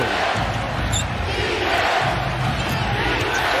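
A basketball is dribbled repeatedly on a hardwood court over steady arena crowd noise.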